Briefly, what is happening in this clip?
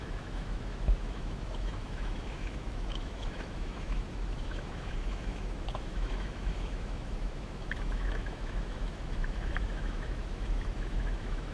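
Canoe being paddled.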